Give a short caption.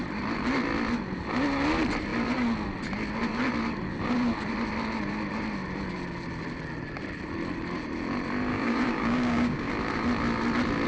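A vehicle engine running loudly at a fairly steady pitch, rising in short revs several times and easing off, over a rough rumble.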